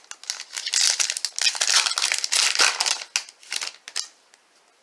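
Foil trading-card pack wrapper crinkling and tearing as it is ripped open by hand: a dense stretch of crackling that stops about four seconds in.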